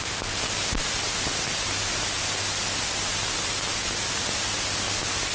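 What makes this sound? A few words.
recording hiss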